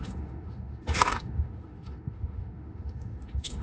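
Eating sounds from fried cheese curds: a short crunch about a second in, then faint chewing and small handling noises.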